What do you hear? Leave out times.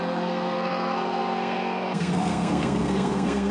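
Racing car engines at high revs, the engine note rising and falling as the cars accelerate, shift and go past, in a run of short clips that cut off suddenly from one to the next.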